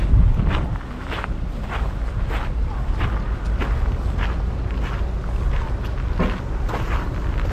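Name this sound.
footsteps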